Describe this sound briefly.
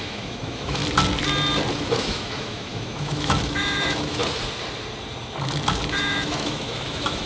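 Automated bag folding and packaging machinery running with a steady mechanical clatter and sharp clicks.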